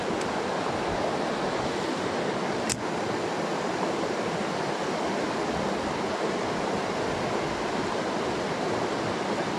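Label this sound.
stream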